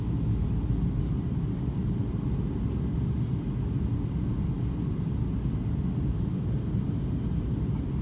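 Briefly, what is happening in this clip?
Steady low rumble of an airliner cabin in flight.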